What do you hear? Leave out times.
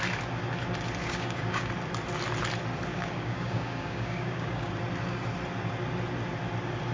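A plastic bag crinkling as strips of raw steak are pulled out of it by hand.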